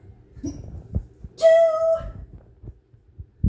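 A woman's wordless, high-pitched vocal exclamation lasting about half a second, near the middle, with soft knocks and shuffling of a body moving on carpet around it.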